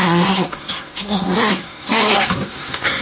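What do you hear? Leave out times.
Maltese puppy play-growling while tugging at a towel.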